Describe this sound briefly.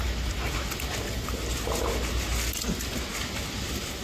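German Shepherd puppy's claws and paws clicking and pattering in scattered light taps on a hard, wet surface, over a low steady hum.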